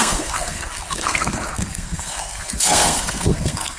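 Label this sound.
water splash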